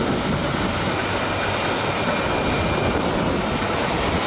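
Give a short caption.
Fendt 718 Vario tractor running steadily under load while pulling an eight-furrow plough and driving a front-mounted rotary cultivator.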